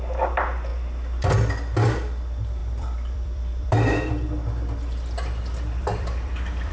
Preparing breakfast. House of 9 women.
Preparando café da manhã. Na casa das 9 mulheres.
- São Domingos, Niterói - Rio de Janeiro, Brazil, 5 November